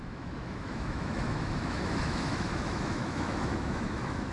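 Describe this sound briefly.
Sea surf on a rocky shore.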